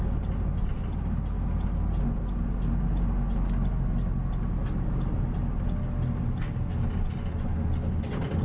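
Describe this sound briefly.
Diesel city bus engine running, heard from inside the cabin as the bus pulls away and drives on.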